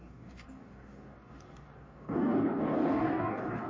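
A car engine starts suddenly about two seconds in and keeps running loudly, with a rough, noisy rumble.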